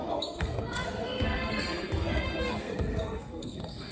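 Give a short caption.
Basketball bouncing on a hardwood gym floor, repeated thuds during play, with voices echoing around the hall.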